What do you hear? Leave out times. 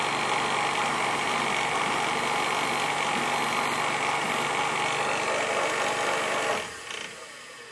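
Emco Compact 5 benchtop lathe running steadily under power, its tool taking a cut along a turning shaft fed by the stepper motor.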